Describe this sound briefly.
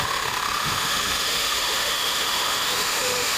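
Electric drill driving a 1¼-inch bimetal hole saw through the dash panel, a steady whine with a cutting hiss.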